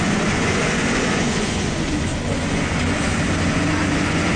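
SOR B 9.5 bus's diesel engine running steadily, its pitch drifting up and down a little.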